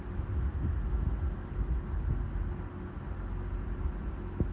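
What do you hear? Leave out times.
Renfe series 446 electric commuter train moving away along the station tracks.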